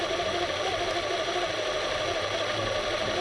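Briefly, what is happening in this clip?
Underwater sound in a deep dive pool: a steady machine-like hum and hiss, with the low burble of divers' scuba regulators exhaling bubbles now and then.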